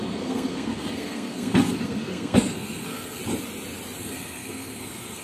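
MEMU electric multiple-unit train rolling past, its steady wheel rumble broken by sharp clacks over rail joints, two of them loud in the middle. The rumble fades as the last coach goes by.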